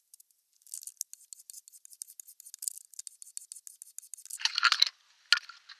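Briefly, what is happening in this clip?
Small hand plane taking light, repeated strokes along a beech board, each pass a short shaving hiss.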